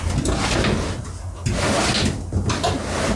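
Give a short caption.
Ford Galaxy swivelling captain's chair being turned on its swivel base.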